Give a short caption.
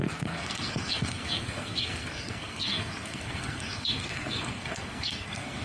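A puppy eating rice off a plate: small chewing and lapping clicks.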